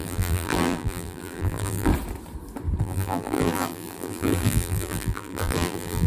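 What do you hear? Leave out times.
A scissors blade slitting packing tape on a cardboard box.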